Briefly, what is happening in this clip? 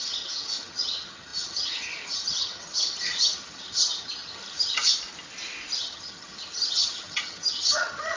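Small birds chirping repeatedly in short high calls.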